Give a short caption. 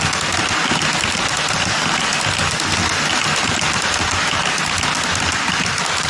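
HO-scale E5 series Shinkansen model running across a truss bridge on KATO Unitrack: a rapid, dense clatter of wheel clicks over the rail joints.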